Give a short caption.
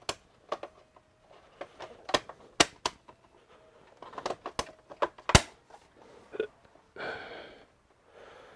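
Irregular sharp clicks and clacks of screws and computer parts being handled while an all-in-one PC is reassembled.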